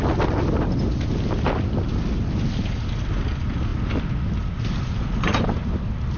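Steady wind buffeting the microphone aboard a sailing yacht under way, a loud low rumble, with two brief hissing rushes, one about two seconds in and one near five and a half seconds.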